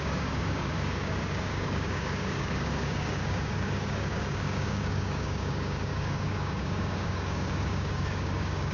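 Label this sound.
tractor engine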